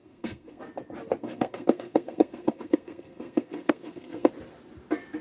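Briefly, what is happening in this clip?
Beekeeping work at an open wooden hive: scattered knocks, clicks and scrapes of handling on the frames.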